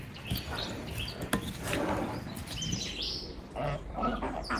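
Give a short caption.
Birds chirping and calling.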